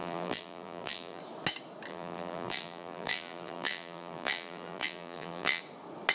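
Hand hammer striking a length of rebar on a Harbor Freight cast iron anvil: about ten sharp, evenly spaced blows, a little under two a second, with a short pause partway through, as the rebar is shaped into a forge poker.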